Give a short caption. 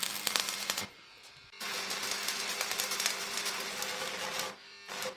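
Electric arc welding on a steel square-tube frame: the steady crackling sizzle of long weld beads, stopping briefly a few times.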